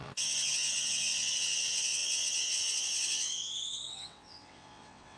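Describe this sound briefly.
Car squealing loudly as it is winched onto a tow truck.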